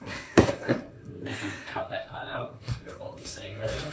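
Indistinct talking and laughter between two people, with one sharp knock about half a second in.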